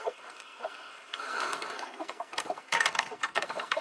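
A few soft hen clucks, then rustling. About three seconds in comes a quick run of clicks and knocks as the wooden, chicken-wire coop door is pulled shut and its metal latch is worked.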